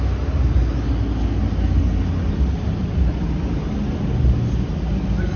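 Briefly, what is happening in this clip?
City street traffic: cars driving past with a steady low engine and tyre rumble.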